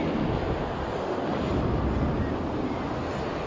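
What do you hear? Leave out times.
Ocean surf breaking and washing over shoreline rocks, a steady rush of water with wind buffeting the microphone.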